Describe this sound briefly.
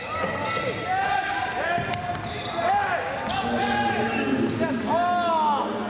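Basketball game sounds: a ball dribbling on the hardwood court and sneakers squeaking in many short chirps as players run and cut, over spectators' shouting and chatter.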